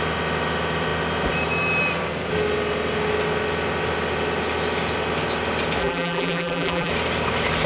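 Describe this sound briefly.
Tractor engine running steadily while powering the levee builder's hydraulic plunger.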